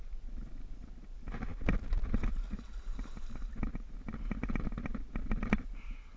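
Water splashing and slapping as a hooked fluke (summer flounder) thrashes at the surface and is scooped into a landing net, from about one and a half seconds in until near the end. A steady low rumble runs underneath.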